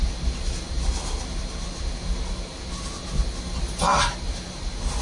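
A dog gives a single short bark about three-quarters of the way through, over low dull thuds of footfalls on a carpeted floor.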